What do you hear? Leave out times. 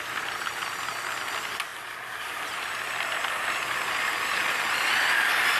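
HO scale model train running past on the track, a steady rolling rattle of cars with the model diesel locomotive's motor whine growing louder and wavering as it comes close.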